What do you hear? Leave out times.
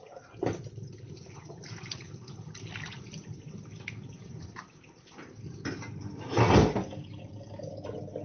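Water poured from a steel pot splashing over a stone kitchen counter as it is rinsed and wiped by hand, over a steady sound of running water, with scattered small knocks and splashes.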